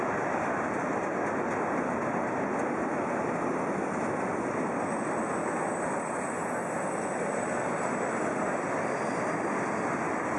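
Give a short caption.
Freight train wagons rolling past close by: a steady rolling noise of steel wheels on rails.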